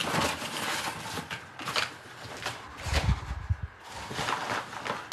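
Dachshund rustling and tearing brown kraft packing paper: repeated bursts of crinkling, crackling paper, with a heavier low bumping a little past halfway.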